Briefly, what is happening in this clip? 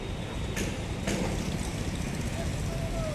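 Steady low rumble of distant road traffic in an open city setting.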